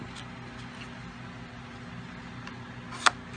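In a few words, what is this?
scraper card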